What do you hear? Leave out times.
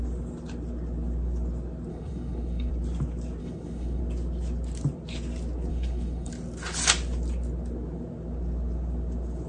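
Soft squishing of sticky cookie dough being rolled and pressed between gloved hands, with a few brief sharper rustles.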